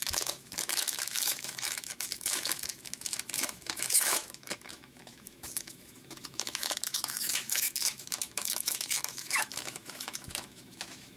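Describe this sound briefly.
Plastic wrapper of an Upper Deck Series 2 hockey card pack crinkling and tearing as it is opened by hand, in irregular bursts of crackle.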